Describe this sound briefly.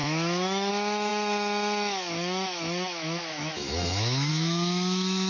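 A restored 1983 Husqvarna 61 two-stroke chainsaw running, revved up and down again and again.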